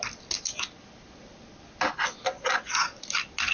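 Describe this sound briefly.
Plastic clicks, snaps and light scraping from a Transformers Legacy United Voyager Class Motormaster action figure being transformed by hand, its parts folded and pushed into place. The sounds come in scattered groups of quick clicks.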